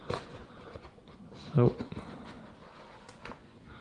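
Thin cardboard phone box being opened by hand, with faint rustles and a few light taps as the lid is worked loose and lifted.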